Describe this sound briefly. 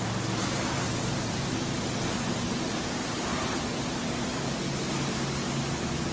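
Carpet-cleaning extraction wands sucking air and water through their heads as they work across the carpet: a steady rushing hiss with a low hum under it.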